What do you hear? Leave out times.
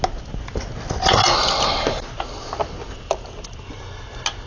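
Light clicks and rustling of a plastic wiring-harness clip and its corrugated loom being worked by hand to pop it loose.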